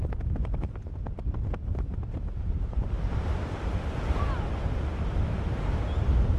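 A fabric flag flapping and snapping rapidly in strong wind, with wind buffeting the microphone. About two and a half seconds in, the snapping gives way to the steady wash of surf breaking on a beach.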